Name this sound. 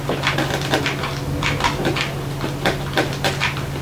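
glue gun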